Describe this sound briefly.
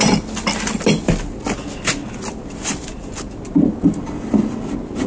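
Pieces of a wooden box being handled and set down: scattered light knocks and clinks.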